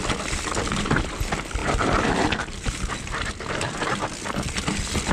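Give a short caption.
Bicycle riding downhill over rough, rocky ground: tyre noise with frequent knocks and rattles from the bike jolting over stones, and rushing air on the microphone.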